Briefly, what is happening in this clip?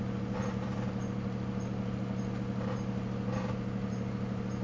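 Steady low hum of room background noise, with a few faint soft rustles and knocks as a double-barrel shotgun is handled.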